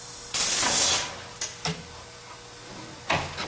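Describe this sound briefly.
US Concepts CSR-300 CNC handrail drilling machine running its cycle.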